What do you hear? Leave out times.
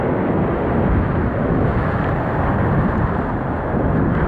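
Whitewater rapids rushing and splashing around a kayak as it runs down through the rapids, a loud, steady roar of water.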